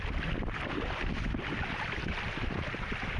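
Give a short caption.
Wind buffeting the microphone over a steady rush of water as the sailing canoe moves.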